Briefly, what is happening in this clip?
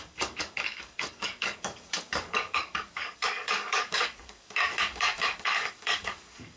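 Wing nuts being turned down by hand on the 5/16 bolts of a metal soap mold: a rapid, uneven run of small metallic clicks and clinks.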